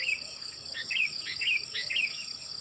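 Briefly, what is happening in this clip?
Insects trilling steadily at a high pitch.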